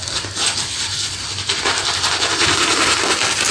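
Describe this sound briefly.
Shaving brush face-lathering: wet bristles scrubbing shaving-soap lather against the face, a faint, steady scratchy rubbing.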